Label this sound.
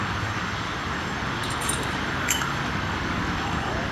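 river and traffic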